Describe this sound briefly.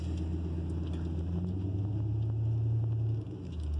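Ford Excursion's 6.8-litre V10 engine running at low speed, heard from inside the cab.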